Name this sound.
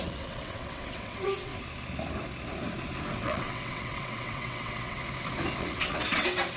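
garbage truck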